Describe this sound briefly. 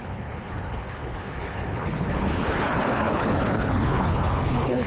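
A chorus of insects keeps up a steady high-pitched trill.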